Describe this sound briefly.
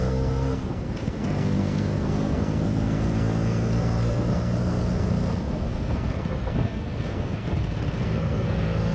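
A vintage Vespa scooter's two-stroke single-cylinder engine running under way with wind rushing over the microphone.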